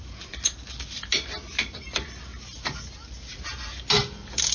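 Hand ratchet wrench clicking in short, irregular strokes as a 14 mm brake caliper bolt is run down and tightened, with one loud sharp metal clack about four seconds in.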